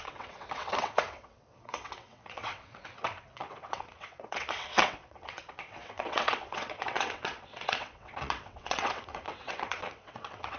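Clear plastic packaging of a phone case crinkling and crackling as it is pulled and peeled open by hand, in irregular bursts with one louder crack about halfway through.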